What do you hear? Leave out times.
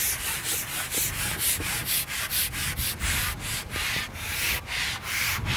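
Carbon pole being shipped out hand over hand.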